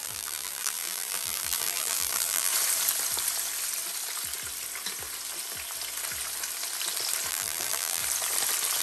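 Two whole red snappers frying in hot oil in a stainless steel pan: a steady crackling sizzle with scattered sharp pops, growing louder over the first few seconds as the second fish goes in.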